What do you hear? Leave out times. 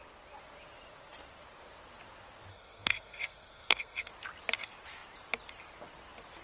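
Handling noise as a fishing pole is moved out over the water.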